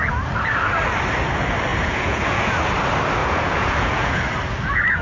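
Surf washing up on a sandy beach, with wind buffeting the microphone as a steady low rumble. A few short, high wavering calls sound near the start and again about five seconds in.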